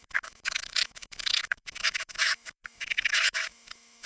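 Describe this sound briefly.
Snap-off utility knife blade slicing through a block of styrofoam: several short scraping strokes, with small clicks and crackles between them.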